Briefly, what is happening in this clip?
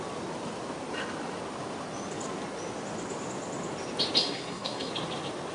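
A few high-pitched animal chirps over a faint steady outdoor background.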